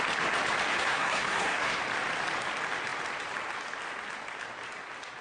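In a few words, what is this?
applause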